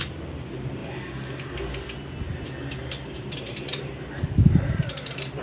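Small knife paring the green outer skin off a piece of watermelon rind: a run of short, crisp scraping clicks as the blade cuts through. There is one dull low bump about four and a half seconds in.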